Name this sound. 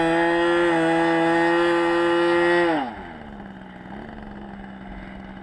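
model airplane engine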